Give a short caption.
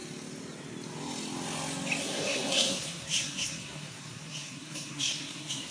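A passing motor vehicle.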